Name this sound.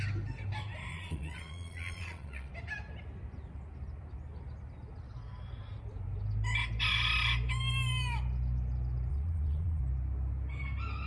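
rooster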